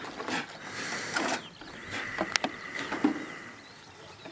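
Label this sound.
bird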